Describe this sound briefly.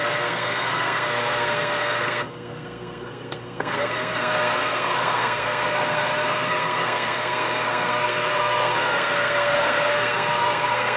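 Clack WS1CI control valve's drive motor whining steadily as it moves the internal piston through the regeneration cycles.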